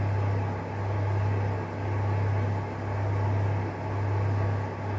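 A steady low hum that swells and fades about once a second, from some running machine or electrical device.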